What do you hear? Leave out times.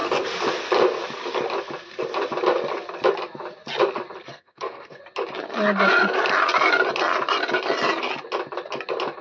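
A metal spoon scrapes and clinks against an aluminium pan as a thick onion-tomato masala gravy is stirred.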